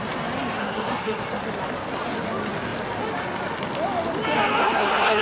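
Indistinct shouts and calls from rugby players at a lineout, over steady outdoor noise. About four seconds in, the voices get louder and more crowded as play breaks out.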